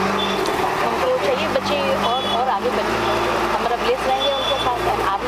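A woman speaking, with a steady low mechanical hum running underneath.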